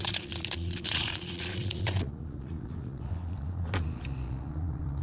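Plastic hook packet crinkling and rattling in hands as it is opened, for about two seconds, then a steady low hum with a single click about four seconds in.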